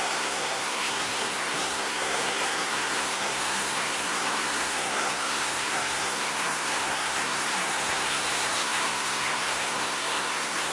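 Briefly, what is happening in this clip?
Waterfall's falling water: a steady rushing noise with no let-up.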